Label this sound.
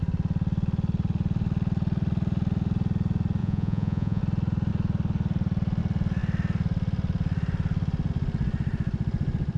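motorcycle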